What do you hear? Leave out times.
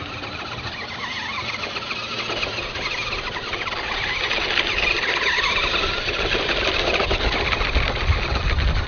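Battery-powered Ruko 1601AMP2 4WD RC truck's electric drive motors and gears whining as it drives over grass and gravel.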